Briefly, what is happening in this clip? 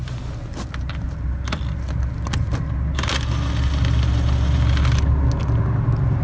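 Cordless impact gun spinning out a van's wheel bolts.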